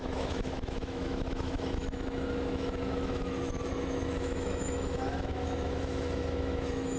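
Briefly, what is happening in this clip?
Orion VII (07.501) low-floor hybrid transit bus running: a loud, steady drone with a constant low hum, and faint whines that rise and fall in pitch as the bus speeds up and slows, with a few short clicks and knocks.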